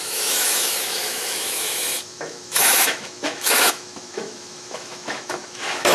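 Aerosol brake cleaner sprayed onto a motorcycle's steel rear brake disc: one long hiss of about two and a half seconds, then two short bursts. A sudden knock follows near the end.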